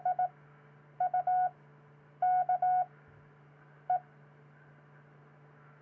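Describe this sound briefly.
Hand-sent Morse code (CW): a single beep tone keyed on and off in dots and dashes, grouped into characters with pauses between them, heard over an FM radio receiver above a steady low hum.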